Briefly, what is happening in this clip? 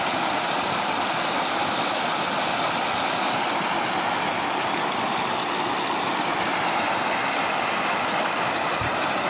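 Mountain stream rushing over rocks and pouring into a pool, a steady rushing noise.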